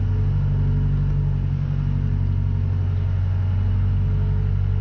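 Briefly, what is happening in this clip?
Wheel loader's engine running steadily while it carries a heavy woodworking machine on its forks.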